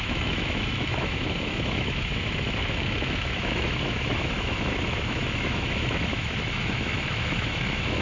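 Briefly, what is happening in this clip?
BMW GS motorcycle being ridden on a dirt road: the engine runs steadily under an even rush of tyre-on-gravel and wind noise, heard from a camera mounted by the front left blinker.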